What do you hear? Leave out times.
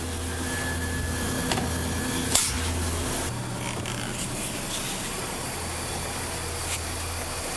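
A steady low mechanical hum of kitchen machinery.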